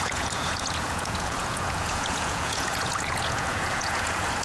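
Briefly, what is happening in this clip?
Steady rush of a fast-flowing river over a shallow riffle, with faint scattered ticks.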